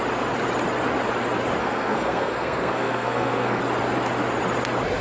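Steady rushing of shallow river water over stones, with a single sharp click a little over four seconds in.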